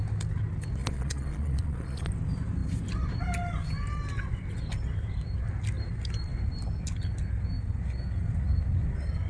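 Chickens calling, a short run of arched clucks about three and a half seconds in, over a steady low rumble, with scattered small clicks of hand-eating from banana leaves.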